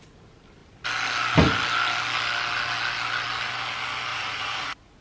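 Electric toothbrush buzzing steadily while brushing teeth, starting about a second in with a brief knock soon after, then cutting off suddenly near the end.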